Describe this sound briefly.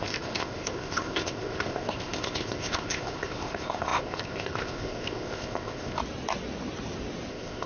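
A dog chewing a pine cone.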